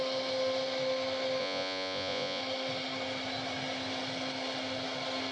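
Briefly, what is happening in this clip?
CNC router spindle running at a steady speed while its bit carves wood: a constant whine over an even rushing noise.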